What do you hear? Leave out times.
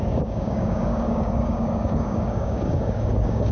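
A car driving, heard from inside the cabin: a steady low rumble of engine and tyres with a faint steady hum beneath it.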